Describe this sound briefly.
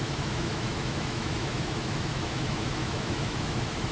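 A low waterfall pouring over a rock ledge into a shallow, rocky creek: a steady, unbroken rush of falling and splashing water.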